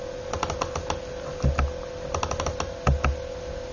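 Computer keyboard keys pressed in short, irregular clusters as text is deleted in an editor, with a couple of duller knocks among the clicks and a faint steady hum underneath.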